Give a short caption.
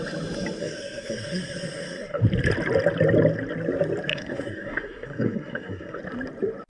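Underwater scuba breathing.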